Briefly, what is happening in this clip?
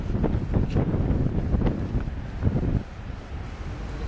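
Wind buffeting the camera microphone in uneven gusts, a rough low rumble that swells and eases several times.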